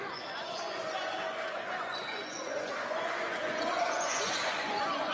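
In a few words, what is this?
basketball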